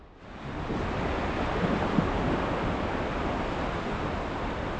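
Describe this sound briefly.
Surf washing in over a flat sandy beach.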